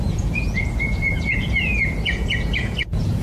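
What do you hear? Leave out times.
Common blackbird singing.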